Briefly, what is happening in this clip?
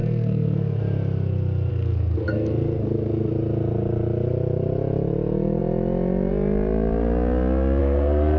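Yamaha R25's 250 cc parallel-twin engine through a 3Tech custom exhaust while riding, its note climbing and falling back several times as the revs rise and drop.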